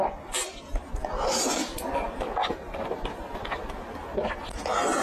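Close-miked mouth sounds of eating grilled eel: wet smacks and clicks of biting and chewing. There are two longer, noisier sucking sounds, one about a second in and one near the end.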